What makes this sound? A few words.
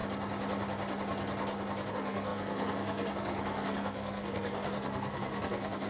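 milling machine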